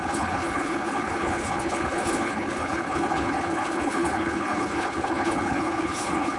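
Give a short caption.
ProtoTRAK SLX CNC lathe cutting under program: the spindle runs with a steady hum of several held tones while the turning tool shaves metal from the ball end of a hitch-ball part, with a few faint ticks.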